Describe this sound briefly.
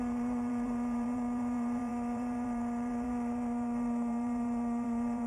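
Electric motor and pusher propeller of a Bixler RC foam plane heard from onboard.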